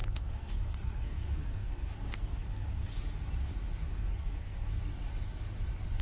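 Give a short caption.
Steady low rumble inside a passenger train carriage running along the line.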